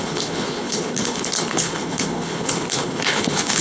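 Hockey trading cards and sealed foil card packs being handled on a table: scattered light crinkles and clicks, starting about a second in.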